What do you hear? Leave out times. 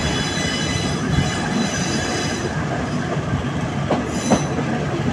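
Passenger train heard from a carriage as it rolls over curving track.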